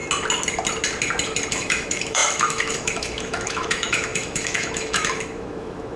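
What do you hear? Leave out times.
Fork beating two raw eggs in a glass bowl.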